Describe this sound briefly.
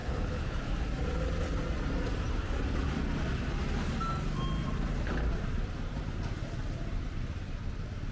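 Street traffic: a steady rumble of passing motor vehicles.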